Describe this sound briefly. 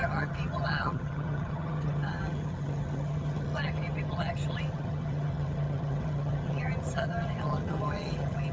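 Car interior road noise while driving: a steady low rumble with a steady low hum, heard from inside the cabin.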